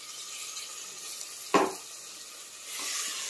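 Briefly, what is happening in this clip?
Sliced onions sizzling in hot oil in a stainless steel pot.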